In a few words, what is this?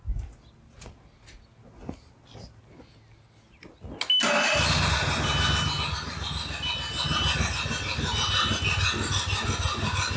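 outboard motor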